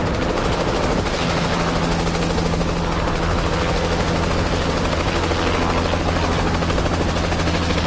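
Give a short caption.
Helicopter running with its rotor turning and its engine at a steady pitch.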